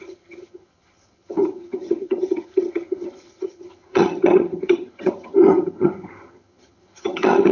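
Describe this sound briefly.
Steel parts clinking and scraping in irregular clusters as a bearing splitter is worked into place between a gear and its shift slider on an NV4500 transmission shaft.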